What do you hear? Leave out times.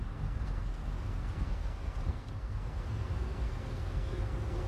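Engines of a sedan and a lowered pickup truck rolling slowly past close by, a steady low rumble.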